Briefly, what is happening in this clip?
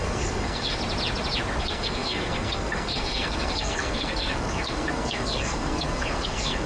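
A flock of small birds, gelatik (Java sparrows), chirping in quick overlapping calls.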